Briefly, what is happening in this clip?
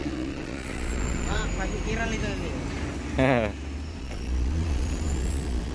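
Heavy diesel truck engine, a Hino 500, running at low revs as the truck creeps through a deeply rutted mud road. The engine sound swells and eases as the throttle is worked, with a few short sharp noises in between.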